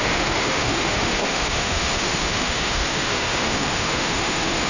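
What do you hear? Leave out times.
Flux-cored arc welding overhead: the arc's steady crackling hiss.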